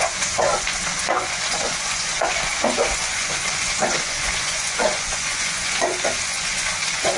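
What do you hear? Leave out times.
Sliced onions, curry leaves and green chillies sizzling steadily in hot oil in a steel frying pan.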